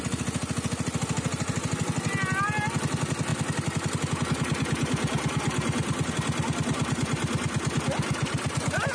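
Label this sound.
boat motor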